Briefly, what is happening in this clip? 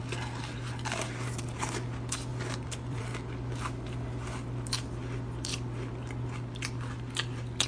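A person biting and chewing an Oreo cookie close to the microphone: irregular crunches, over a steady low hum.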